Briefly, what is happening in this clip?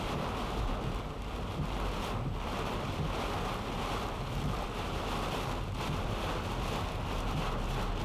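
Heavy monsoon rain beating on a car's roof and windshield, a dense, loud, steady hiss with a low rumble of wind underneath.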